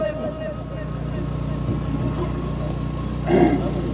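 Steady low hum of an engine running at idle, with a faint steady tone over it; a short burst of a voice comes in near the end.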